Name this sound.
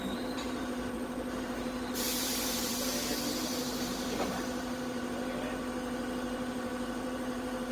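machine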